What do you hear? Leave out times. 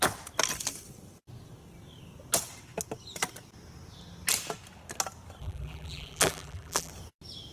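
Helko camping hatchet's carbon-steel head chopping and splitting firewood and thin boards on a wooden chopping stump.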